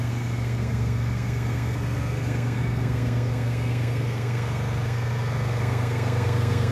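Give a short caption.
Honda GX80 single-cylinder four-stroke petrol engine running steadily, powering a sugarcane juice machine.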